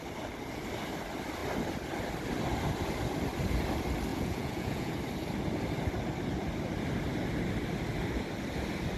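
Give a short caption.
Sea surf breaking and washing over shoreline boulders.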